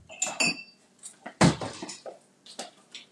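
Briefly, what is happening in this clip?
Kitchen dishes and cutlery clattering in a string of irregular knocks and clinks.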